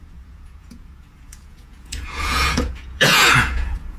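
A person coughing twice, the second cough louder and sharper.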